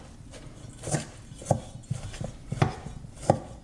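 Metal spoon stirring damp potting soil in a stainless steel mixing bowl, knocking and scraping against the bowl. The knocks are short, sharp and irregular, about one a second.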